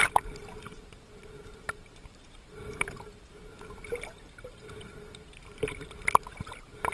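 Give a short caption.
Muffled underwater sound picked up by a submerged camera: a steady watery hiss with irregular sharp clicks and pops, a few of them louder.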